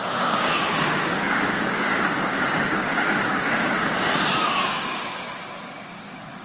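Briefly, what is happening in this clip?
Amtrak Acela Express high-speed electric train passing straight through a station at speed.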